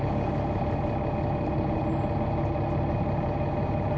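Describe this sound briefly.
Caterpillar C-9 diesel engine of a Neoplan AN459 articulated bus running steadily at idle, heard on board.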